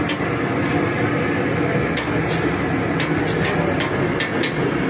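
Masala-battered fish deep-frying in hot oil in a large karahi: a steady loud sizzle over a low rumble, with scattered short clicks and pops.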